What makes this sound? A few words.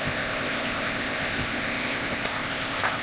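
room tone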